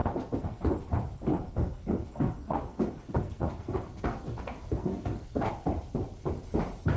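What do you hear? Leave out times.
Several horses walking, their shod hooves clip-clopping in a steady run of knocks.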